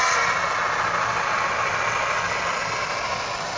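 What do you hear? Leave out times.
Model trains running on a layout: wheels rolling along the track and a small motor whining in a tone that rises and falls.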